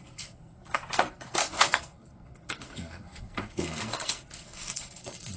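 Small plastic drone parts and packaging being handled: a run of sharp clicks and knocks with some plastic rustling, the loudest two about a half and one and a half seconds in.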